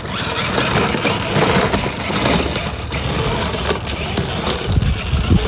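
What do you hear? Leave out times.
A child's ride-on toy motorbike running, its small motor whirring, with scattered clicks and knocks.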